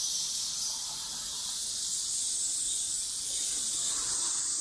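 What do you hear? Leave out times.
Cicadas chorusing.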